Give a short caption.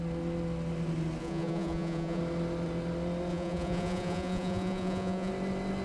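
Formula Ford race car engine at high revs under full throttle in fourth gear, heard from the cockpit.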